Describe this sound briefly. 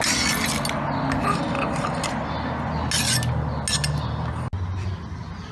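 Meat cleaver chopping garlic and red chilies on a wooden chopping board.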